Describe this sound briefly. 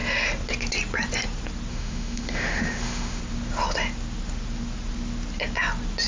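Close-miked soft whispering in short breathy phrases, with many short sharp clicks between them, over a steady low hum.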